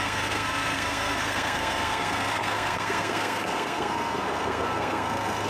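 Small portable generator's engine running steadily at an even pitch.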